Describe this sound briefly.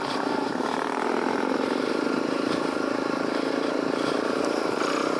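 Suzuki DR-Z400E dirt bike's single-cylinder four-stroke engine running under way on a trail, its note rising and falling a little as the throttle changes.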